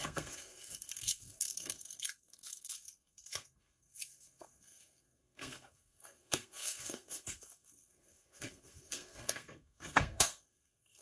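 Paper seal being picked at and torn off the mouth of a new plastic spice jar of whole oregano: a run of short scratchy tearing and crinkling sounds, with a louder knock near the end.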